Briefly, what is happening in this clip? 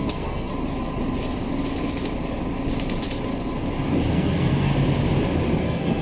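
Scania K310UB city bus heard from inside while driving: a steady diesel engine and road noise, with light clicks and rattles from the interior.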